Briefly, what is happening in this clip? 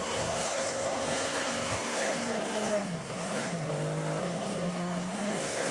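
Off-road 4x4's engine revving hard, holding its revs.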